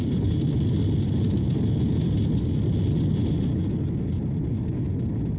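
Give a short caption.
Cabin noise of an Airbus A330-300 with Rolls-Royce Trent 700 engines as it moves along a wet runway toward takeoff. It is a loud, steady low rumble.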